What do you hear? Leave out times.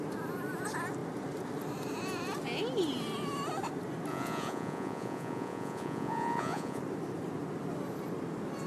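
Steady airliner cabin noise.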